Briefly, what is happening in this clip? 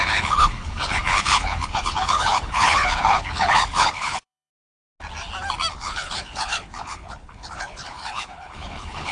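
A large flock of flamingos honking continuously, many goose-like calls overlapping.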